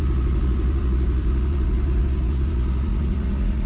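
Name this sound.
car exhaust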